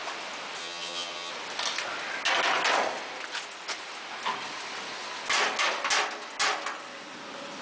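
Propane smoker's push-button igniter being clicked to light the gas burner: six sharp clicks, two close together about two and a half seconds in, then four more about a second apart, before the burner catches.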